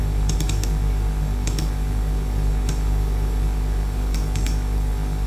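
Computer mouse and keyboard clicks in small clusters of two or three, over a steady low electrical hum.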